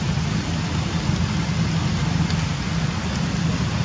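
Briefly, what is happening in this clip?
Steady outdoor background noise: a low hum under an even hiss, with no distinct calls or events.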